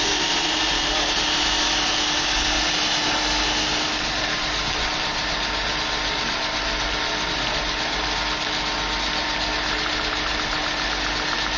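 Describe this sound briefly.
Biomass gasifier furnace plant running: a steady mechanical drone with a constant hum, likely from its air blower and machinery.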